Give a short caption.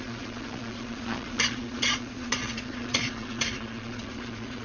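A metal fork stirring and tossing pasta in a stainless-steel skillet, clinking sharply against the pan in scattered clusters, over a steady low sizzle of the sauce and a steady hum.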